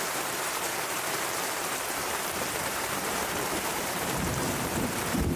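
Heavy rain falling steadily in a thunderstorm, with a low rumble of thunder building about four and a half seconds in and growing louder near the end.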